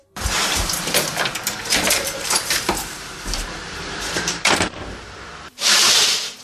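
A door being handled: a run of clicks, knocks and rattles, with a sharp knock near four and a half seconds in and a short, loud rush of noise about five and a half seconds in.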